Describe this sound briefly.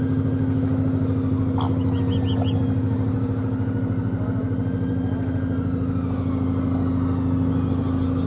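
Narrowboat's diesel engine running steadily at cruising speed.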